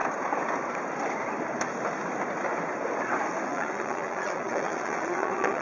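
Steady rushing outdoor noise with no distinct knocks or crashes, dull and even throughout.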